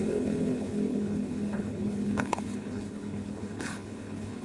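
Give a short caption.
Small cardboard Tomica toy-car box handled in the fingers.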